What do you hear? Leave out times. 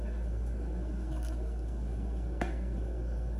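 Plastic spice shakers being handled and shaken while seasoning: three light, sharp clicks.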